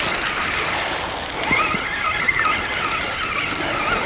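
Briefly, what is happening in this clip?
Steady hiss of surf and wind on the beach.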